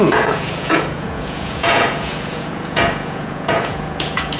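A run of sharp knocks, about eight in under five seconds and unevenly spaced, over a low steady hum.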